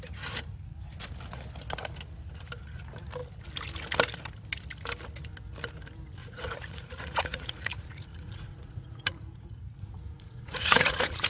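Wet netting and plastic pipe of a homemade fish trap being handled, with irregular rustles, small knocks and water sloshing and dripping. A louder spell of splashing and rustling comes about ten and a half seconds in.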